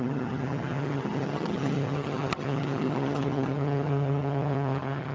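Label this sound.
motor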